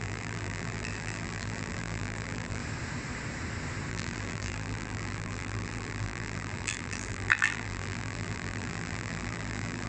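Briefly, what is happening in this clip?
Steady kitchen background noise with utensils clinking against a metal saucepan and a china plate while a dish is plated.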